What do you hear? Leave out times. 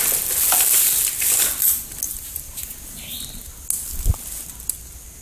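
Handling noise of a thin insulated jumper wire being worked by hand over LED backlight beads.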